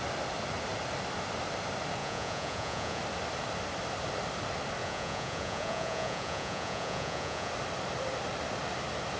仁愛鄉南豐村, Nantou County - Waterfalls facing far away
Waterfalls facing far away
Zoom H2n MS+XY +Sptial Audio